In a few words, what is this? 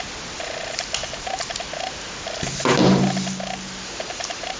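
phone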